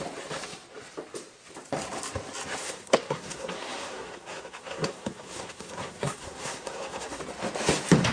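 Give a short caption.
Small cardboard boxes being handled and set down on a wooden table: scattered knocks and cardboard rustling.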